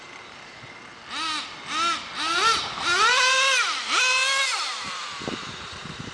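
Small nitro engine of a Traxxas Jato 3.3 RC truck revving in about five surges, its pitch rising and falling with each throttle blip. The last two surges are the longest and loudest, then the sound drops away.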